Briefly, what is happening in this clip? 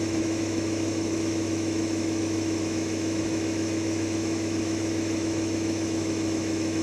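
Steady electric hum from a remote-control truck, heard from a camera mounted inside its body: one constant tone that does not change in pitch.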